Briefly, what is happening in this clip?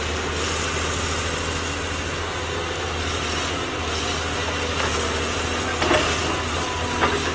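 Caterpillar 320C hydraulic excavator's diesel engine idling steadily, with a few short knocks scattered through it.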